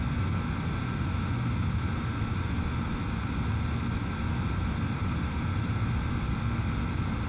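Loud, steady mechanical drone with a hiss and faint steady whines above it, unchanging throughout.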